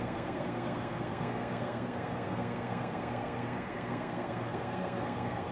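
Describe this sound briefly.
Industrial compressor running steadily, a continuous hum that does not change in level.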